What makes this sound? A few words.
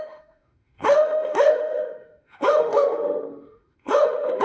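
dog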